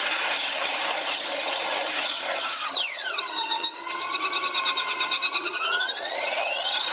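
Rice milk grinding machine running with a steady hiss as soaked rice is fed in. About two and a half seconds in, a loud squeal drops steeply in pitch, then climbs slowly back up over about four seconds and stops near the end; the rice is going in too fast for the water, which is still too little.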